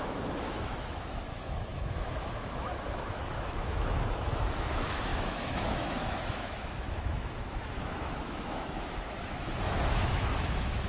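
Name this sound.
ocean waves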